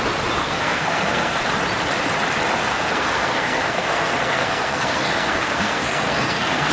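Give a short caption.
Steady rushing of flowing water from an alpine stream.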